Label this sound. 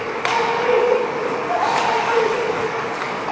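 knock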